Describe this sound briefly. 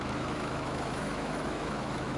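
Air-ambulance helicopter hovering low and close by, its rotor and engine noise loud and steady, with a few steady hums that come and go.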